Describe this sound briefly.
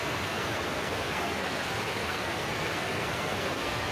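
Small waterfall: falling water making a steady, even rushing hiss that does not change.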